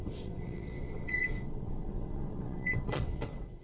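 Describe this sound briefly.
2016 Nissan Rogue's 2.5-litre four-cylinder engine started by push-button.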